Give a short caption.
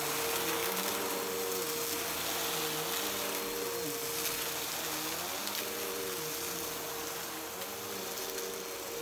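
Bissell PowerForce upright vacuum cleaner running on shag carpet with a steady motor whine, its lower pitch dipping and rising with each forward-and-back stroke.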